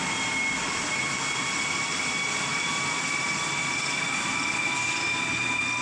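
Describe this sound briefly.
Paper wax coating machine running: a steady high whine from its drives and rollers, creeping slightly up in pitch as the line speed is raised.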